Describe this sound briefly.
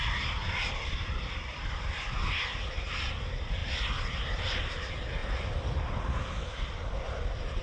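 Eurofighter Typhoon's twin Eurojet EJ200 turbofans running at taxi power as the jet taxis and lines up: a loud, steady jet noise with a thin high whine on top.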